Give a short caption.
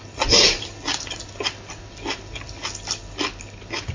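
A person eating cooked bird meat and vegetables by hand: quiet chewing, lip smacks and finger licking, with scattered short clicks and crunches.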